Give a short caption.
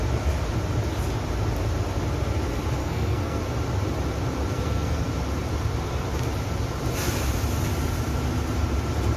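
Inside a city bus under way: steady engine and road rumble, with a faint steady high tone throughout.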